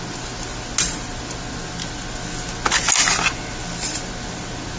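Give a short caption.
Small fly-tying scissors snipping and clicking.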